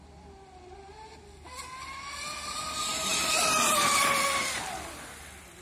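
TFL Zonda RC speedboat on its stock electric motors racing past: a high motor whine with a hiss of spray that swells to a peak about four seconds in, the pitch dropping as it goes by, then fades away.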